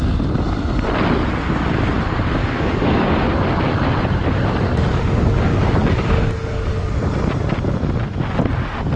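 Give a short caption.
Off-road motorcycle engine running while riding, with wind buffeting the microphone. The engine note rises and falls a few times with the throttle.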